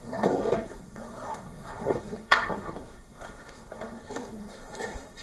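Plastic drawers of a multi-drawer storage case clattering and sliding shut, with a sharp click nearly two and a half seconds in and scraping handling sounds around it.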